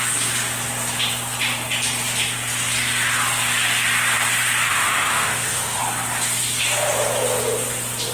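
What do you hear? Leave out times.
Shower water running: a steady hiss of spray falling on a person and the tiled floor.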